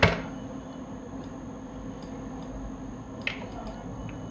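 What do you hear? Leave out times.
Scattered keystrokes and clicks on a computer keyboard and mouse.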